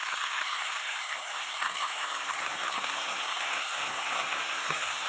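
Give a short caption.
Chicken pieces deep-frying in a wok of hot oil, the oil sizzling loudly and steadily.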